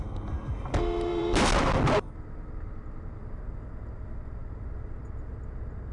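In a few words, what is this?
car horn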